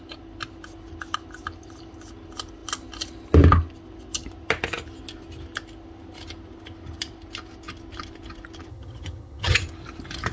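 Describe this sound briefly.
Small scattered clicks and taps of plastic and metal parts being handled as a cordless drill's brushless motor is opened to separate the rotor from the stator.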